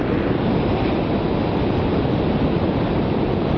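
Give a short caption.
Wind rushing over the camera microphone of a paraglider in flight, loud and steady.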